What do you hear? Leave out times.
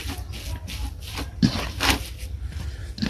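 Hands kneading and mixing chicken mince with spices in a wide metal tray (parat).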